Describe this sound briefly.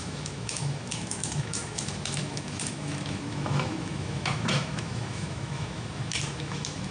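Plastic piping bag crinkling and crackling in the hands as buttercream is squeezed out to pipe leaves, with scattered small clicks, over a low steady hum.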